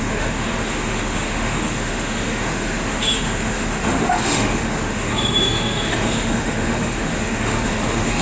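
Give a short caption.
JCB backhoe loader's diesel engine running steadily while its bucket works, with occasional knocks and clatter as concrete footpath slabs are broken up.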